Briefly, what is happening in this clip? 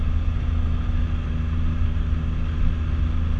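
Can-Am Spyder F3-S three-wheeler's Rotax 1330 inline-three engine running under way, over steady wind and road rumble.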